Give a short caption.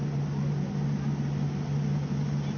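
Steady cabin noise of a jet airliner on the ground, heard from a window seat: a constant low hum with an even rushing noise over it, unchanging throughout.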